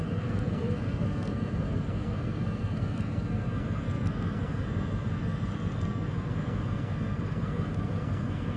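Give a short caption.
Diesel locomotive engine idling: a steady low rumble that holds an even pitch, with no revving or change.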